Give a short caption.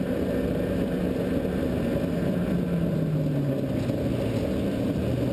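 Go-kart motor heard from on board while lapping, its pitch climbing as the kart speeds up and dropping as it slows for corners.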